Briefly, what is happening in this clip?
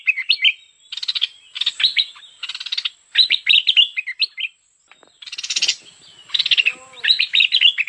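Stripe-throated bulbul singing.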